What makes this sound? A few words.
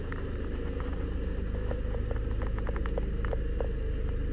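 car engine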